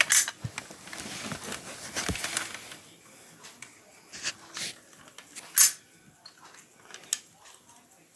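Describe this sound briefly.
Handling noise from a diecast model car being turned over and moved about on a cloth: scattered light clicks and taps with rustling, and a few louder sharp knocks.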